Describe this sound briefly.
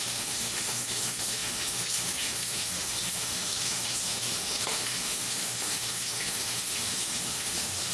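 Breaded chicken pieces shallow-frying in hot oil in a pan: a steady sizzle.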